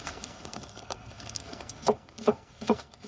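Gloved hands mixing chunks of lamb and sliced onion in a stainless-steel bowl; wet handling sounds, with a run of four stronger ones a little under half a second apart in the second half.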